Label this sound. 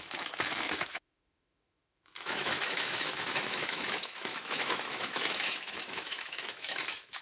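snack packaging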